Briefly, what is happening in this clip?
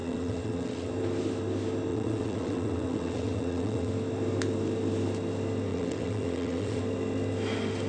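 A steady low hum of several layered pitches.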